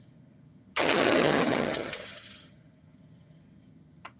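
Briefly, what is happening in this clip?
Noveske Infidel AR-15 rifle firing 5.56 mm rounds slowly from a bench rest.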